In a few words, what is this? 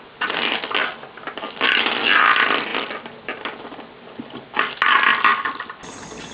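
water tap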